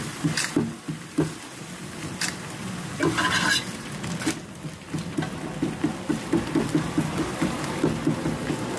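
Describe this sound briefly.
Buckwheat-chive pancake sizzling and crackling as it fries in oil in a frying pan.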